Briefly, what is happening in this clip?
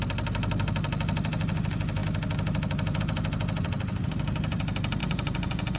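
A small boat's outboard motor running steadily with a constant low hum, pushing the boat slowly along.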